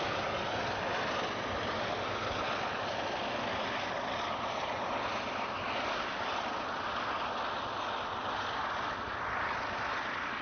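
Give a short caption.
Alco diesel locomotives working hard under load up a grade.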